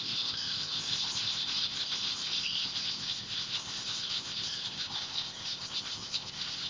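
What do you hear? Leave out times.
Many small birds chirping rapidly in a dense, steady chorus of high, short notes.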